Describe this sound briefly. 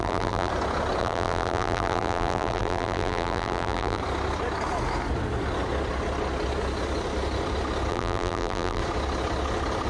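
Volvo dump truck's diesel engine running steadily under load as it drives the hydraulic hoist that raises the tipper bed to dump its load of earth.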